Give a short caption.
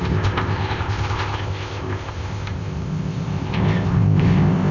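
John Deere Gator utility vehicle's engine.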